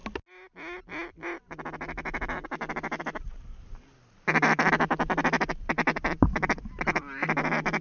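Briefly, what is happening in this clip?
Duck call blown by a hunter.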